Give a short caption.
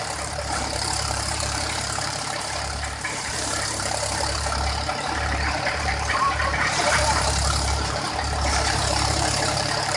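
Mahindra paddy thresher running steadily with the engine that drives it: a continuous mechanical noise with a low, uneven rumble underneath.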